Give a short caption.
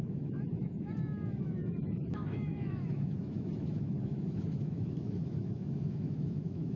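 Steady, loud roar of an airliner's engines and airflow heard inside the passenger cabin during the climb after takeoff.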